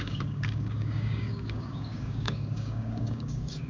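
Handling noise from an adhesive-backed EVA foam deck pad: paper backing crackling as it comes away, and the foam sheet rustling as it is laid and pressed onto the aluminum boat deck. There are scattered small crackles and clicks over a steady low hum.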